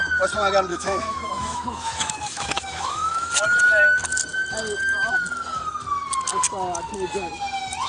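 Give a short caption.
Police car siren in a slow wail: each cycle climbs quickly, holds high.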